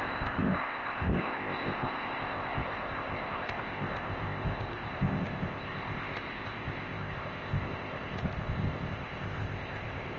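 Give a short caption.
The four jet engines of a departing Boeing 747 making a steady, even jet noise with a low rumble underneath.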